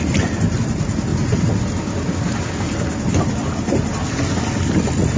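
Fishing boat's engine running at idle, a steady low rumble, with two sharp clicks about half a second in and a few seconds later.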